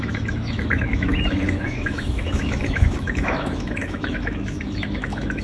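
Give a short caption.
Steady trickling and dripping of water from a small tabletop decorative fountain, with a few light clicks and knocks.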